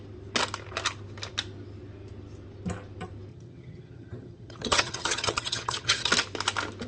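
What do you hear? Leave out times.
Raw marinated chicken wings being placed by hand into a paper-lined air fryer basket: scattered soft taps and clicks.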